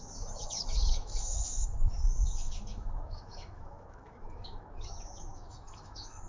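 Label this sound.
birds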